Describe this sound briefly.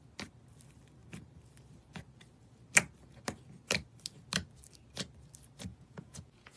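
Slime being poked, pressed and stretched by hand, giving sharp popping and clicking sounds as trapped air bursts.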